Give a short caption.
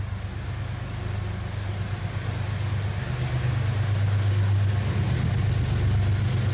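Metro-North passenger train departing, its coaches rolling past.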